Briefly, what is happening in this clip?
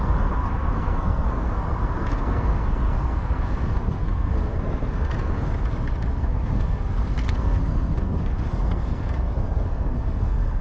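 Car driving at low town speed: steady engine and tyre noise with a strong low rumble.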